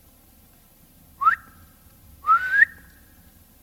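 A person whistling twice through the lips, each whistle sweeping up in pitch, the first short and the second longer and wavering. A hunter's whistle to make a walking deer stop.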